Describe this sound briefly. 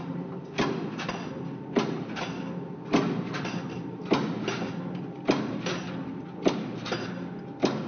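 Power press stamping metal strip fed through a 200 mm straightener and servo feeder.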